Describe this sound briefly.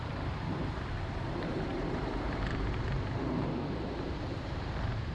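Steady vehicle and traffic noise while driving, with wind buffeting the microphone.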